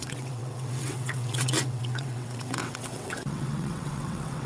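Fish being handled in a tub of water and a landing net: a few light clicks and taps over a steady low hum.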